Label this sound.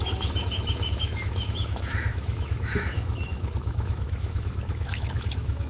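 ambience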